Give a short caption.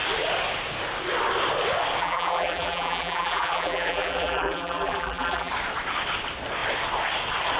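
Water from a hose spray nozzle hissing and splashing as it rinses a horse's coat and legs, running off onto the wet wash-rack floor: the final plain-water rinse after shampoo and conditioner. The sound swells and falls as the spray moves over the horse.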